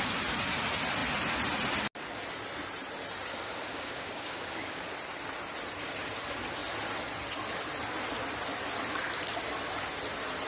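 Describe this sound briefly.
Muddy floodwater rushing down a flooded street as a steady, even rush of water.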